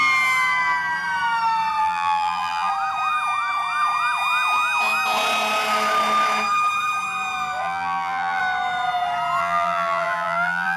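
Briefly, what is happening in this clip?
Several fire truck sirens sounding at once, overlapping slow rising-and-falling wails and fast yelps.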